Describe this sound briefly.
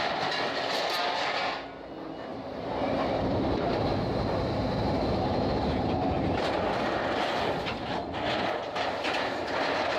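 Backhoe loader's diesel engine running under load as its bucket tears down corrugated sheet-metal shop roofing, with loud, continuous clattering and crunching of metal sheets.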